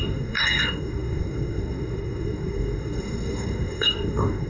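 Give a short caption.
Stainless fork and knife clinking against a ceramic plate while cutting through soft soufflé pancakes: a scattered run of sharp clinks with a short ring.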